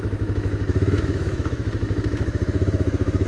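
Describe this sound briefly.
Bajaj Pulsar 220F's single-cylinder engine and exhaust, running with a steady beat as the bike rolls to a stop.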